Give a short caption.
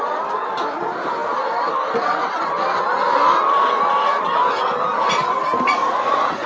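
A large flock of brown hens clucking and calling continuously, many birds overlapping.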